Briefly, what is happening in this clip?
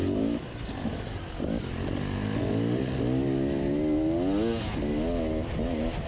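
Enduro dirt bike engine revving up and down as it is ridden over rough ground.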